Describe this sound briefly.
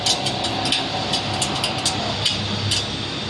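CNC pipe-threading lathe running, its chuck spinning, with a steady mechanical hum.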